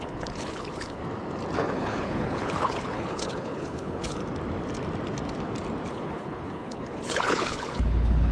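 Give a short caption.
Surf washing and sloshing around a wading angler: a steady rushing of water with a few sharp clicks and splashes.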